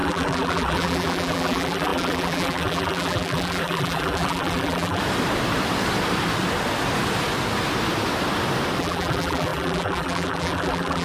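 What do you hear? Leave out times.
Swollen river in spate: floodwater rushing and churning over rock close to the microphone, a loud steady rushing noise.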